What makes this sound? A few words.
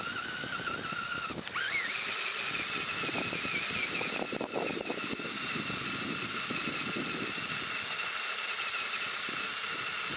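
RC car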